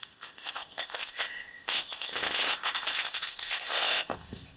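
Paper packaging crinkling and rustling as an item is unwrapped by hand, in irregular crackles with louder bursts about two and four seconds in.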